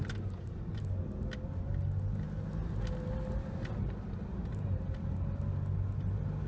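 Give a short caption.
2000 Toyota 4Runner's 3.4-litre V6 running under acceleration, heard from inside the cab as the truck gathers speed to around 45 mph at about 3000 rpm, with a few light clicks over it.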